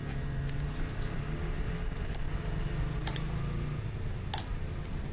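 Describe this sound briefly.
Motorcycle repair work with hand tools: a run of sharp metal clicks and knocks over a steady low rumble.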